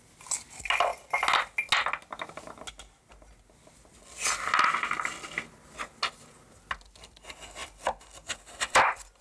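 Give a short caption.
A kitchen knife chopping candied winter melon on a bamboo cutting board: sharp knocks that come in short runs with pauses between them.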